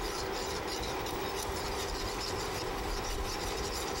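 Wire whisk stirring thick cheese sauce in a pan, its wires rubbing and scraping faintly and steadily against the pan.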